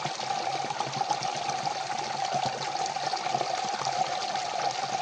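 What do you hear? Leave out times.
Running water in two takes.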